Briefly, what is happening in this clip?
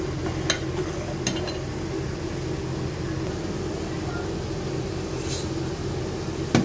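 A steel ladle stirring milk in a stainless steel pan, with a few sharp clinks of metal on metal.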